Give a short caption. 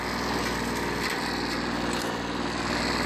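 Victa 160cc two-stroke lawnmower engine running under load as it cuts grass.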